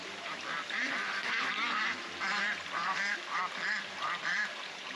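Domestic ducks quacking in a rapid run of about a dozen short calls, starting about a second in: alarm calls as a cat chases them.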